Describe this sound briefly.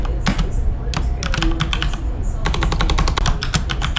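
Rapid typing on a computer keyboard.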